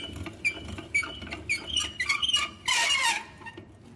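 Old hand-cranked pasta machine squeaking as its crank is turned and the spaghetti-cutting rollers run, short high squeaks about twice a second over the low rumble of the gears, with a louder burst about three seconds in. The squeak comes from the machine's age.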